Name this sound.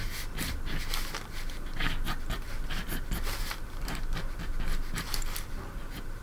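pencil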